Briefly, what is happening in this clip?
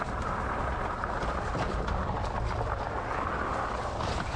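Steady rolling noise of a Lectric XP e-bike being ridden, with wind on the microphone.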